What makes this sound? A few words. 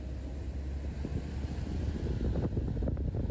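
wind noise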